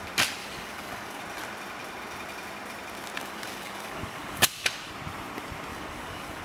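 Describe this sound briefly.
Pages of a spiral-bound notebook and loose papers being flipped and handled, giving several short, sharp paper snaps over a steady background hiss.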